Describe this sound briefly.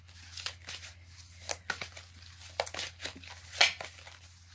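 A deck of tarot cards being shuffled and handled by hand.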